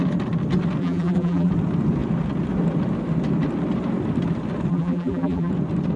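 Battery-electric, chain-driven ride-on miniature locomotive running at a steady speed, wheels rumbling along steel bar-stock track laid on the ground, with a few faint ticks from the rail joints and running gear.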